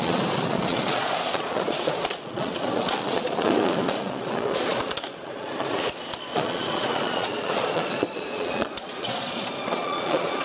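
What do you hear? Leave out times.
Hand tools clicking and plastic and metal parts clattering as a pachinko machine's frame is taken apart, over a steady workshop din.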